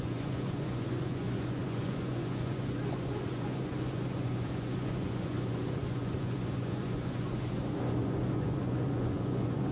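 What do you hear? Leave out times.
A small motorboat's engine runs steadily while the boat cruises slowly, giving a constant low hum.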